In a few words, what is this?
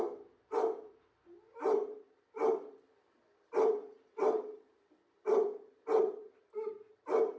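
dog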